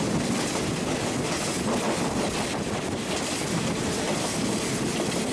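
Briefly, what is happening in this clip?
Express passenger train of the State Railway of Thailand running along the line, heard from an open carriage window: a steady rumble of wheels on rail with a continual clatter over the rail joints.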